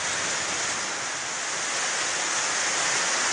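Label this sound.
wind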